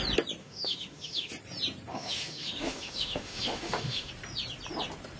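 Birds chirping in the background: a steady string of short, high chirps that fall in pitch, about three a second.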